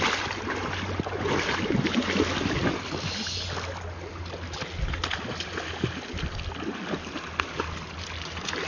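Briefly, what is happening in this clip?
Creek water rushing and splashing, with a low rumble of wind on the microphone.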